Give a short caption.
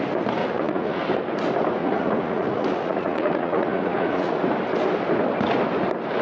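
Many fireworks going off at once: a continuous barrage of bangs and crackling, with several louder bursts.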